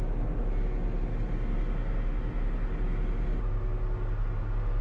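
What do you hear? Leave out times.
John Deere 8870 four-wheel-drive tractor's engine running steadily under load while pulling a disc, a deep, even drone.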